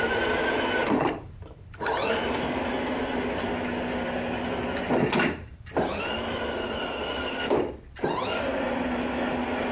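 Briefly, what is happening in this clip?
The two electric drive motors of a switch-adapted Power Wheels Wild Thing ride-on toy, driven through a Sabertooth motor controller, whirring in a series of runs as its switches are pressed.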